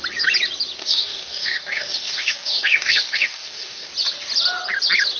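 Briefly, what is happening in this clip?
African goose goslings peeping continuously as they feed, many short high peeps overlapping, with a few lower calls.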